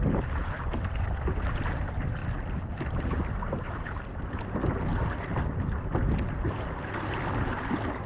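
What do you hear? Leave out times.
Wind buffeting the microphone over the irregular splash and lap of choppy water against a kayak as it is paddled.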